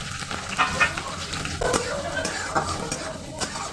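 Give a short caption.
Sliced onions and green chillies dropped into hot oil in a metal kadhai: a sudden sizzle that carries on while a spatula stirs them, with sharp clicks and scrapes of the spatula against the pan.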